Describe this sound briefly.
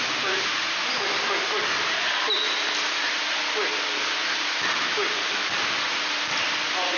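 Basketball bouncing on a hardwood gym floor during dribbling drills, with short knocks over a steady hiss.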